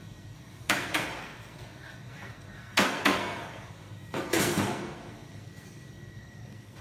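Three pairs of sharp knocks or bangs in a workshop, each ringing briefly, over a faint steady hum and a thin steady whine.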